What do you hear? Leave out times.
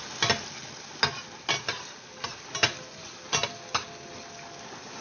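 Sliced onions sizzling in oil in a stainless steel frying pan, with a metal utensil scraping and clinking against the pan as they are stirred.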